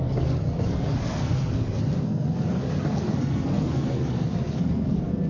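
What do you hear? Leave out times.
Tour boat under way on a lake: a steady low rumble from the boat with water rushing past and wind buffeting the microphone.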